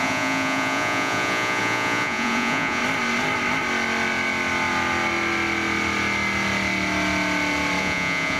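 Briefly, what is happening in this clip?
Henry J drag car's engine heard from the car during a drag run.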